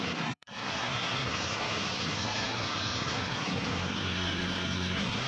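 Motorcycles and scooters riding through a flooded street, with a steady rush of water noise; one motorcycle engine's hum stands out about four seconds in. The sound cuts out for a moment under a second in.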